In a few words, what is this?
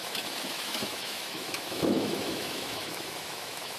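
rain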